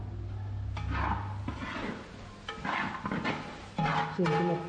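A big pot of frying chilli masala and freshly added pitted dates being stirred, with a series of scraping strokes about a second apart over a sizzle.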